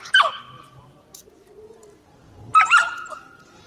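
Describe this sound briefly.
A puppy yelping in short, high squealing cries, four or so in a row, while an adult dog wrestles it down in rough play.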